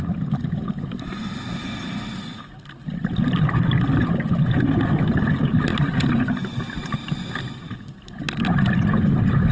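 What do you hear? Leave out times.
Scuba breathing heard underwater through the diver's regulator.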